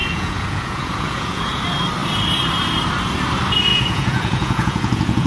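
City road traffic heard from a moving vehicle: a small engine runs close by with a steady, fast pulse that gets stronger near the end, and short horn toots sound about two and four seconds in.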